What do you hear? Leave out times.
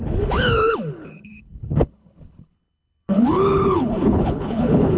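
Whine of a 5-inch FPV quadcopter's brushless motors and three-blade props, rising and falling in pitch with the throttle.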